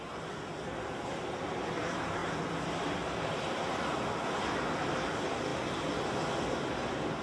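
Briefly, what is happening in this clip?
DSPA 5 aerosol fire-suppression generator discharging into a burning compartment: a loud, steady hissing rush as the aerosol floods the room to put out the fire.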